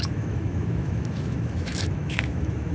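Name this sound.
ambient noise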